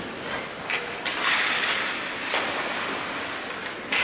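Ice hockey skate blades scraping and hissing on the ice as players skate and stop, in several surges; the longest starts about one and a half seconds in and lasts about a second.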